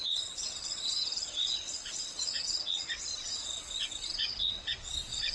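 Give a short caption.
Bush ambience: insects trilling steadily, with many short bird chirps throughout.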